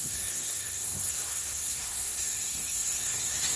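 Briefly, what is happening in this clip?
A steady electric buzz from a small motor, with a hiss and a low hum underneath.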